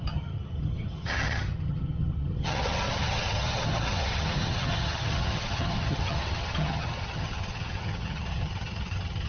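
Steam locomotive venting steam: a short hiss about a second in, then a long, steady hiss that starts abruptly about two and a half seconds in and eases off near the end, over a low rumble.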